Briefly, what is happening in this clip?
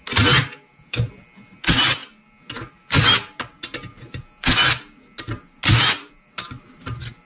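Cordless impact driver hammering out the side-cover bolts of a Predator 212 engine's crankcase: about seven short rattling bursts, one per bolt, with small clicks of bolts and tool between them.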